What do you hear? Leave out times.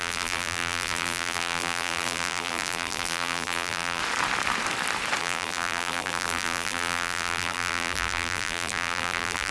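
Slabby pahoehoe lava flow front crackling steadily as its cooling crust breaks, with scraping from slabs of crust being dragged along the older cooled flow beneath.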